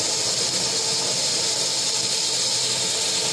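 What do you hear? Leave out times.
CNC beam drilling machine's spindle drilling through a steel H-beam, a long steady machine noise overlaid by the loud hiss of the mist coolant spray at the drill bit.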